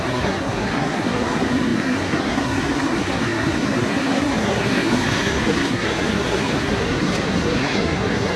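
Steady outdoor background noise: an even, unbroken rush with no distinct events.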